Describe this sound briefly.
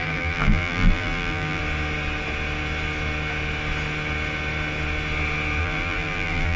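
Steady low mechanical hum of a running motor, holding several fixed tones without change.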